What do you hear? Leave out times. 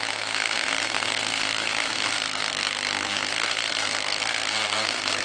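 Takyo TK-2PS earth auger's 54 cc two-stroke petrol engine running steadily at high speed as its 30 cm auger bit bores into stony ground.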